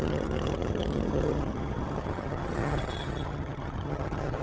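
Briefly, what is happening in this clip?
Motorcycle under way: the engine drones with heavy wind and road rumble on the microphone.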